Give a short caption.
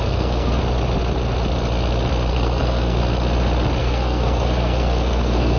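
John Deere 6230 tractor's turbocharged four-cylinder diesel running steadily under load, with the turbo's high whistle over the engine drone, while a front disc mower cuts grass.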